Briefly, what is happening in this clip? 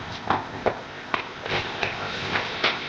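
Running footsteps on a paved street: irregular, sharp steps that go on throughout.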